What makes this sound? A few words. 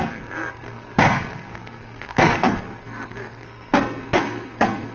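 car bonnet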